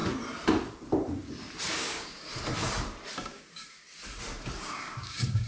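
A length of wooden batten being handled and set against a wall and onto a wooden top: several sharp wooden knocks with scraping and rubbing between them.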